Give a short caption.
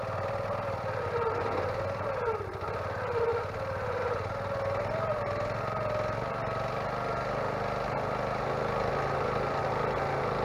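A small engine running steadily.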